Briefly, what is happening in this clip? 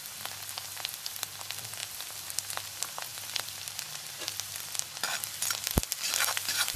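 Finely chopped garlic sizzling and crackling in hot oil in a wok.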